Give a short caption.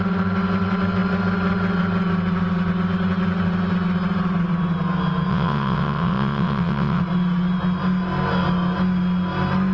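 DJI Phantom quadcopter's motors and propellers running steadily in flight, heard close up from the GoPro mounted on the drone.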